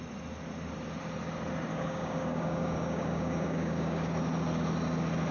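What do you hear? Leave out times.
A heavy truck's diesel engine fades away. After a sudden cut, a Hino truck and trailer approaches with a steady low engine drone and tyre noise on the wet road.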